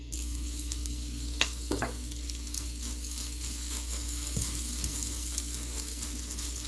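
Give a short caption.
Tofu-and-ground-beef meatball patties frying in hot oil in a nonstick pan.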